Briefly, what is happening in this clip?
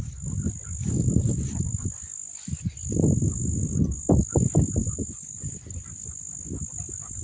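Steady high insect trilling throughout, under loud low rumbling noise that comes in bursts.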